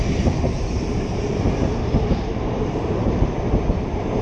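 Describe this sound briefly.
Steady, dense rumble and hum of trains at a Shinkansen station platform.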